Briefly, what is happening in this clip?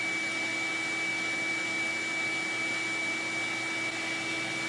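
Benchtop drill press running steadily with a large hole saw cutting into a softwood block.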